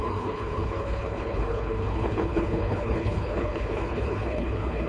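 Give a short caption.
Class 334 electric multiple unit's traction motors whining in several slowly rising tones as the train gathers speed, over a steady rumble of wheels on the rails, heard at the gangway between carriages.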